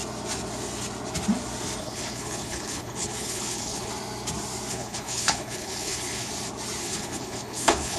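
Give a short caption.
Damp melamine sponge (a generic magic eraser) rubbing and scrubbing over a refrigerator's glass shelf and plastic crisper drawer, over a steady low hum. A few sharp knocks of hand or pad against the plastic come through.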